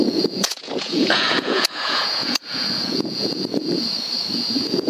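Sharp cracks of a .308 AR-10 rifle firing: two loud shots about two seconds apart, the first about half a second in, with a fainter crack between them. A steady high whine runs underneath.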